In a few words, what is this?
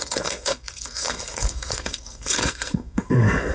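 plastic wrapper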